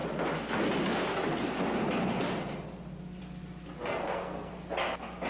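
A noisy crash with clattering debris for about three seconds, then three separate sharp knocks or thuds near the end, over a faint steady low hum.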